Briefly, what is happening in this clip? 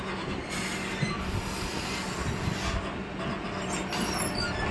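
Passenger train running along the track, heard from an open coach door: a steady rumble of wheels on rail, with scattered sharp clicks as the wheels cross rail joints and points.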